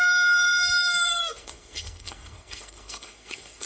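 A rooster crowing: one long held note that ends with a short falling drop about one and a half seconds in.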